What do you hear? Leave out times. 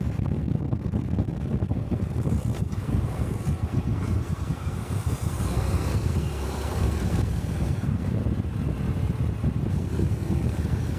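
Honda Cub 125's single-cylinder engine and exhaust running steadily under way, a continuous low rumble.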